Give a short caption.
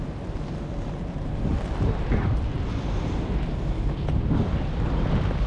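Wind buffeting the microphone of a GoPro action camera: a steady rush of noise, heaviest in the low end.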